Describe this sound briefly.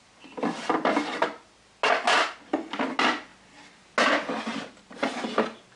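Metal tools and small hardware clinking and clattering against wooden furniture, in several short bursts of handling noise.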